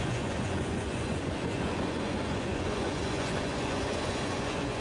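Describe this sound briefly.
Freight cars of a Norfolk Southern manifest train, boxcars and autoracks, rolling steadily past close by: loud, even wheel-on-rail noise from the passing cars.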